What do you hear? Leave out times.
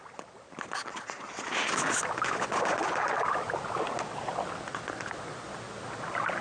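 Footsteps wading through shallow creek water.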